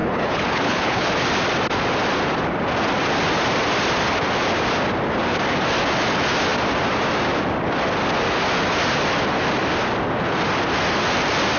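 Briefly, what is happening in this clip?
Loud, steady hiss of static from a blank stretch of videotape.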